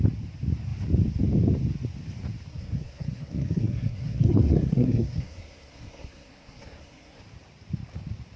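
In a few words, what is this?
wind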